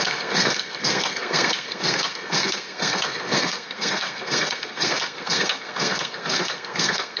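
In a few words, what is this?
clicking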